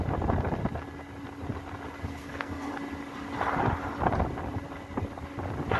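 Wind buffeting the microphone over a low machinery rumble, with a steady hum from the harbour crane or ship's machinery that fades out past the middle and gusts swelling about three and a half and five and a half seconds in.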